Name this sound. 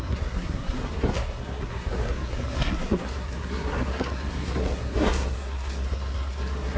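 4WD vehicle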